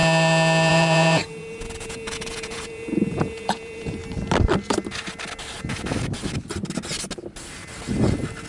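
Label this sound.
air compressor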